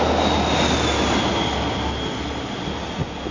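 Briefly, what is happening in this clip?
A passenger train of Mk1 coaches running through a station at speed.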